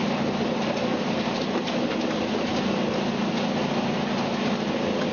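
Mercedes-Benz Actros SLT truck's diesel engine running as a steady drone, heard inside the cab, with scattered light clicks and rattles as it rolls along a gravel track.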